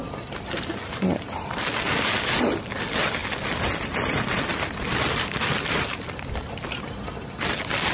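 A few light clicks and scrapes of a fork on a plate, then a plastic bread bag crinkling repeatedly as it is handled and opened.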